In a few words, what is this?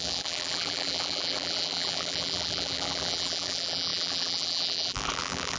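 angle grinder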